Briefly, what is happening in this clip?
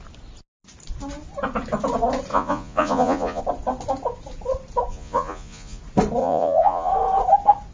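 Chickens clucking as they feed, in several bursts of short calls with pauses between them.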